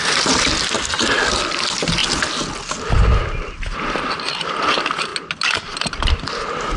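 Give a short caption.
Rustling and scattered small clicks of climbing gear and a folding pruning saw being handled.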